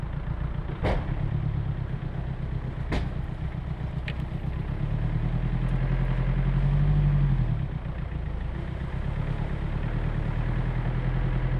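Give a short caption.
Land Rover Discovery 1's engine running at low revs as the 4x4 crawls over a rough, muddy off-road track.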